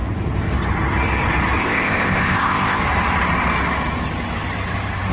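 Gillig BRT city bus running, a steady low engine rumble with a wash of engine and road noise that swells to its loudest about halfway through and then eases off.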